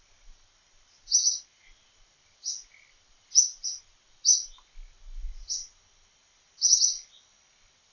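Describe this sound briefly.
A bird calling over and over.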